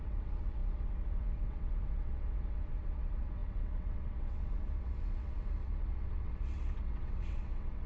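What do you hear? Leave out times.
Engine of a Hough H80B wheel loader running steadily and loudly.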